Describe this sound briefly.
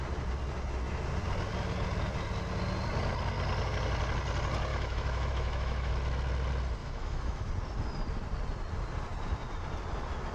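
Straight-piped 6.5-litre turbo-diesel V8 of a 1996 Chevrolet K1500 pulling uphill under load, its exhaust a loud low drone.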